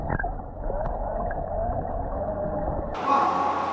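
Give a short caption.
Pool water heard underwater: muffled bubbling and gurgling with wavering tones.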